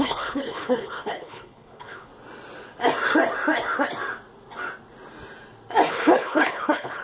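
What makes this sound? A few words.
cough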